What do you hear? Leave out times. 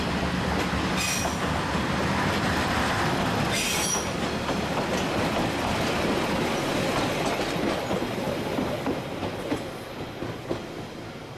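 Akechi Railway single-car diesel railcar pulling away from the station.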